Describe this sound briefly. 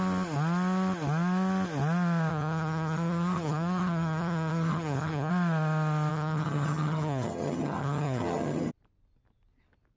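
Two-stroke petrol chainsaw ripping a wooden board lengthwise, its engine pitch dipping under the load of the cut and picking back up over and over.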